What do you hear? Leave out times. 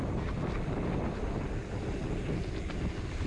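Mountain bike descending a dirt singletrack: tyre noise and frame and chain rattle over the bumps, with wind buffeting the camera's microphone.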